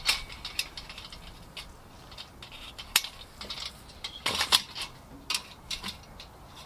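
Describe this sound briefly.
Coleman folding fire pit being unfolded by hand: its metal frame and mesh panels clink and clank in many short, irregular knocks.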